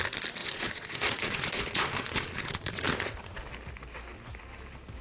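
Plastic bag of shredded cheese crinkling as it is pulled open and shaken out, with sharp crackles for about three seconds, then quieter rustling.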